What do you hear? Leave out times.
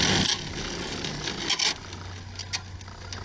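RC Piper Cub model plane with its motor running as it comes in and touches down on one main wheel.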